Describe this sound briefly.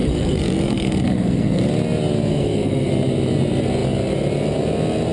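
Pit bike's YX140 single-cylinder four-stroke engine racing on board, its pitch falling as the throttle closes for corners and rising again as it accelerates out, several times.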